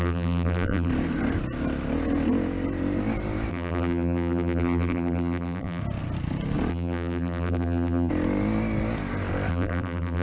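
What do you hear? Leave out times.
Enduro motorcycle engine heard from on board, revving up and down continuously as the bike is ridden through the race course.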